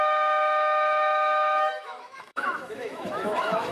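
Basketball scoreboard buzzer sounding one long, steady horn tone that stops about two seconds in, signalling the end of the quarter as the game clock reaches zero. People talking follow.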